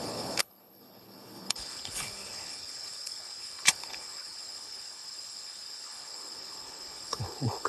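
Steady high-pitched chirring of insects, with a few sharp clicks from handling a baitcasting rod and reel. A low rushing noise cuts off abruptly under a second in.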